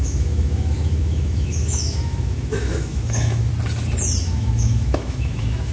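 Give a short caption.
Birds chirping.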